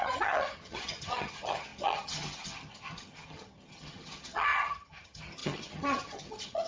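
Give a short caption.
Small pet dogs whining and yipping with occasional barks, in repeated bursts.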